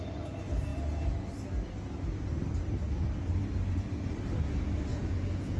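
Steady low rumble with indistinct background voices, a continuous ambient din with no distinct events.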